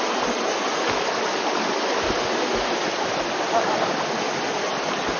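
Shallow stream rushing over rocks in a steady, even wash of water noise.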